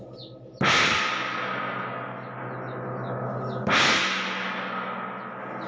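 Monel Chinese gong struck twice with a padded mallet, about three seconds apart. Each stroke gives a sudden bright crash that settles into a long, slowly fading ring of many steady tones, still ringing between and after the strokes.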